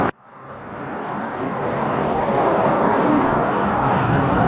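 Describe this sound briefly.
Union Pacific rotary snow plow and its pushing locomotives working through deep snow, a steady rushing noise that swells a little now and then.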